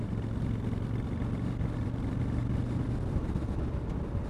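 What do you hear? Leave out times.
2008 Honda Shadow 750 Aero's V-twin engine and exhaust running steadily while the motorcycle cruises, heard from the rider's seat.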